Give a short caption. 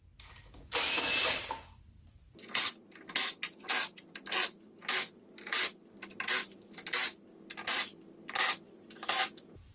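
Cordless drill/driver backing out screws: two longer runs of the motor.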